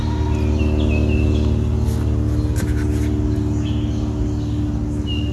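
A steady low mechanical hum, with a few short high bird chirps about half a second in and again near the end, and a couple of faint clicks around halfway.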